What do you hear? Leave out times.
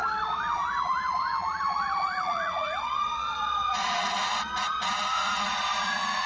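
Fire engines' sirens wailing and yelping over one another as the trucks roll past in a slow procession, the sweeps rising and falling out of step.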